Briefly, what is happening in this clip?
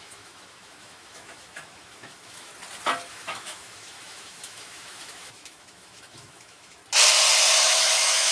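A few light knocks.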